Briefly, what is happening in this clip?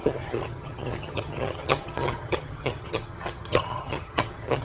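Chewing a mouthful of crispy okoy (small-shrimp and carrot fritter).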